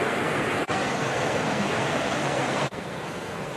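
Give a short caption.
Mountain stream rushing, a steady watery hiss.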